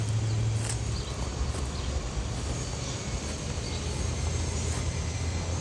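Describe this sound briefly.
Outdoor background: a steady low hum under a faint, high insect buzz.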